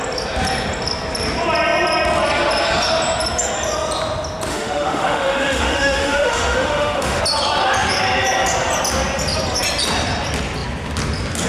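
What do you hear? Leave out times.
Basketball game on an indoor wooden court: the ball bouncing on the floor, short high sneaker squeaks, and players and spectators calling out, all echoing in a large hall.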